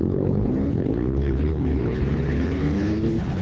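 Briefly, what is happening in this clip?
Two-stroke dirt bike engine revving and chugging as the throttle is worked over rough ground.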